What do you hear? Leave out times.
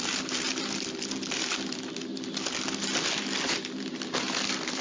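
Clear plastic bag around a magazine-and-figure pack being opened and handled, crinkling and crackling continuously with a few sharper crackles.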